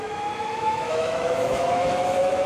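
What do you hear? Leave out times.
Double-deck electric multiple units at a platform.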